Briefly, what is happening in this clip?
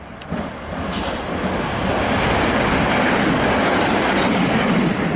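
Electric multiple-unit train passing a station platform at speed.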